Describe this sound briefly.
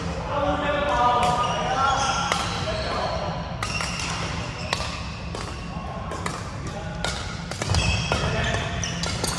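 Badminton rally in a large sports hall: sharp, irregular pops of rackets striking the shuttlecock and players' footsteps on the wooden court, echoing in the hall, with voices in the background.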